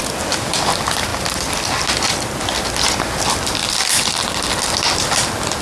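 Crisp baked crust of a Chicago deep-dish pizza crackling and crunching as it is torn apart by hand, in a run of irregular small crackles with the loudest burst about four seconds in.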